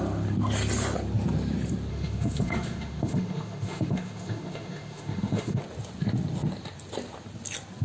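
People eating rice and chicken gravy by hand: chewing and mouth sounds, with fingers mixing food on plates, heard as scattered short clicks.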